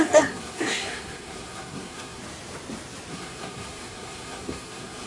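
A few short vocal sounds in the first second, then quiet room tone: a steady faint hiss.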